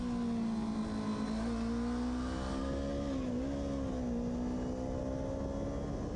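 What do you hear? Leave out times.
Kawasaki Ninja 250R's parallel-twin engine heard from on board, its pitch rising and falling repeatedly as the rider accelerates, shifts up through the gears and eases off for corners.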